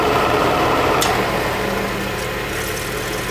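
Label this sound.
lathe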